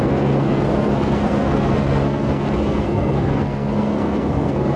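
Outboard motor running steadily as an inflatable boat cruises across calm water: an even low drone under a rush of wind and water.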